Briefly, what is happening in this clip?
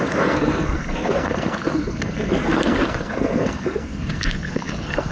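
Water sloshing and splashing, with several sharp knocks.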